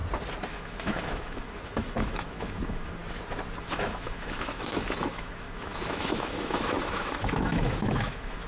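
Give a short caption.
Gear being handled in and around a pickup truck: scattered knocks, clicks and rustling.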